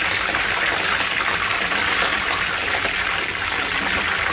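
Battered chicken pieces sizzling steadily in oil in a frying pan, with fine crackling, during the first gentle fry at medium heat.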